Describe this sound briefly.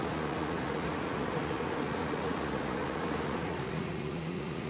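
Airbus A320 cabin noise through landing.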